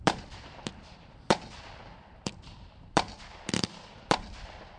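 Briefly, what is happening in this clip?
A Dutch Dragon Fireworks 'Sorrow' firework cake firing shot after shot.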